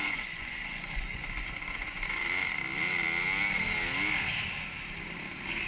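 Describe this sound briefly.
Motocross dirt bike engine, heard from the bike being ridden, revving up and dropping back over and over as the throttle opens and closes around the track.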